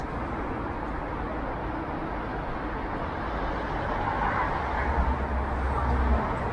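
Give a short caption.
Steady city street traffic noise from cars driving on the road alongside.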